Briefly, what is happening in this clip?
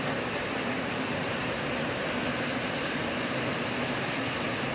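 Heavy rain falling in a steady, loud downpour.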